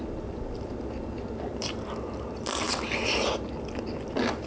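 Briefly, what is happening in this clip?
Close-miked eating.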